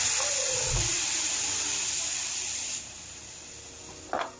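Hawkins pressure cooker venting steam as its whistle weight is lifted with a steel ladle: a loud, steady hiss that drops sharply about three seconds in as the pressure runs out, followed by a couple of metal clinks near the end. It is the leftover pressure being released after cooking so the lid can be opened.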